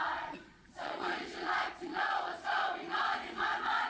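A large school crowd shouting a war cry (kreet) in unison: one held shout, a short lull, then a run of short rhythmic chanted shouts at about two to three a second.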